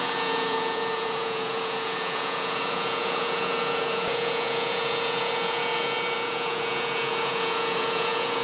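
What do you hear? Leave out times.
Wood-Mizer MB200 Slabmizer slab flattener running its cutter head across a eucalyptus slab, with the dust collection system drawing air through the hose. A steady hum with a held whine sits over an even rush of noise.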